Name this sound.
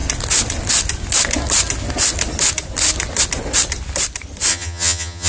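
spray bottle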